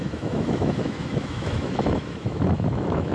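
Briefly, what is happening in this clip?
Wind buffeting the microphone on a moving motorcycle, over the steady rumble of the ride, in uneven gusts.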